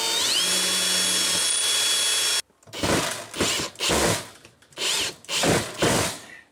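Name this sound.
cordless drill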